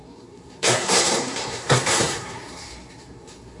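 A glass baking dish set into the oven and the oven door shut: two loud clattering knocks about a second apart.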